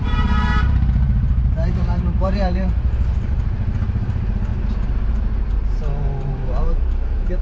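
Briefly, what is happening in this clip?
Steady low road and engine rumble from a moving vehicle in city traffic.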